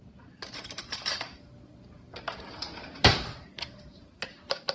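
Kitchen clatter of dishware and cutlery being handled: a run of sharp clinks and clicks, with one louder knock about three seconds in.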